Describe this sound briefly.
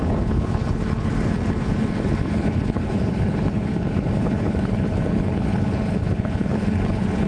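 DJI Phantom 2 quadcopter's motors and propellers running with a steady, even-pitched buzzing hum, with some wind on the microphone.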